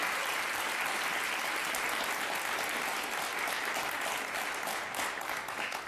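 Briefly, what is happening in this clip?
Audience applauding.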